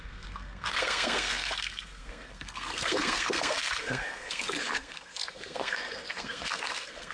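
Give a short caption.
Water splashing and sloshing in irregular bursts in a shallow creek while a hooked brown trout is fought among logs.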